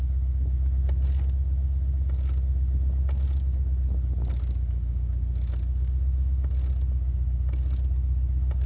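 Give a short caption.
Chevrolet C4 Corvette's 350 Cross-Fire Injection V8 idling steadily, a deep, even exhaust rumble.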